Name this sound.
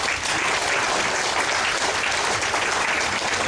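applause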